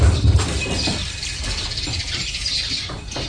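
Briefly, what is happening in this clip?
Small birds chirping in short calls throughout.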